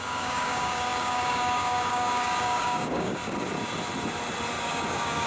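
Approaching CSX freight diesel locomotive, its engine running with a steady high whine over a rumble.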